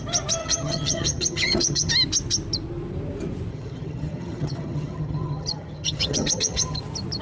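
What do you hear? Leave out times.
Male brown-throated sunbird singing.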